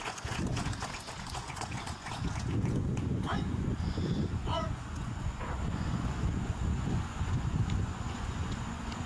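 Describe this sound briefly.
A woman's held sung note with wide vibrato.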